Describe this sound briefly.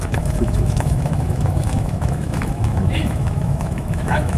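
Footsteps of a group running on bare earth, scattered short scuffs and thuds over a steady low background rumble and faint voices.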